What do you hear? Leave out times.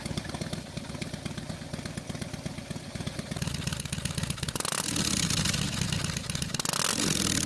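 Harley-Davidson CVO Softail Deluxe's Twin Cam 110 V-twin firing up at once and settling into a steady idle.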